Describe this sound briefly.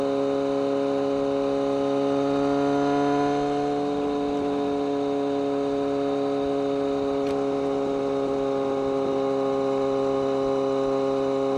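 BMW K1200R's inline-four engine running at a steady cruising speed, an even, droning exhaust note.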